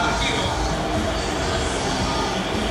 Cra., Villavicencio, Meta, Colombia - Local de entretenimiento WEBOX
Sonido ambiente de local de entretenimiento basado en consolas de vídeo juegos, llamado WEBOX que abre de diez de la mañana a diez de la noche en la sexta etapa de la esperanza.
14 November 2017, ~17:00